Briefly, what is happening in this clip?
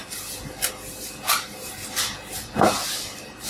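Chef's knife chopping parsley on a plastic cutting board.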